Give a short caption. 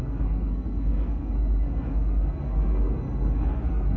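Steady low rumble and hiss with no voice: the background noise of an old 1970 live recording.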